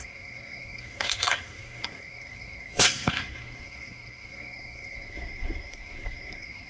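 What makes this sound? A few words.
rifle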